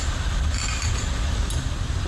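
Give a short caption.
Pizza-wheel cutter rolling through soft bread dough on a wooden board.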